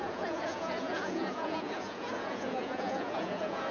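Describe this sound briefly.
Crowd chatter: many people talking at once in overlapping voices, with no single clear speaker.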